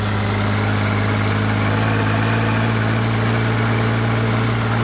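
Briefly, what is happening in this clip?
John Deere 3140's six-cylinder diesel engine running steadily as the tractor drives along the road towing a trailer.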